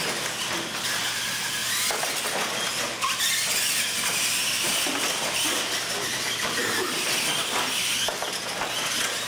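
Electric motors and gearboxes of two R/C monster trucks whining as they race, the pitch rising and falling again and again with the throttle, with a few knocks from the trucks hitting the ramps and floor.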